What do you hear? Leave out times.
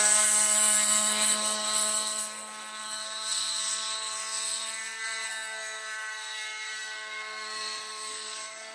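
Radio-controlled model airplane's engine opening up for takeoff.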